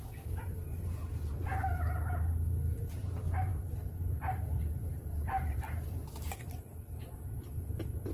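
A dog barking in the background: one drawn-out bark about two seconds in, then three short barks roughly a second apart, over a steady low rumble. A sharp click comes near the end.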